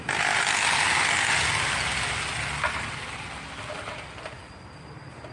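A handheld corded electric power tool runs on the wooden plank. It starts suddenly, there is one sharp click about halfway through, and then it fades away over a few seconds.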